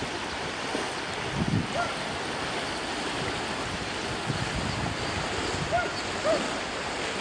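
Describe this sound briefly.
Steady rush of a flood-swollen river.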